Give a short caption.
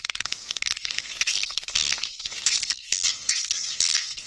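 Swiftlet lure recording of the kind played from swiftlet-house speakers to draw the birds in to nest: dense, unbroken high twittering of many swiftlets, with a few lower, buzzier call bursts.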